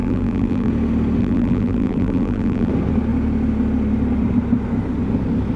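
BMW R1250 motorcycle's boxer-twin engine running steadily at low speed in city traffic, under wind and road noise.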